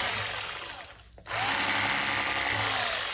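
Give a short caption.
Electric fillet knife running in short bursts as it cuts through a bowfin fillet.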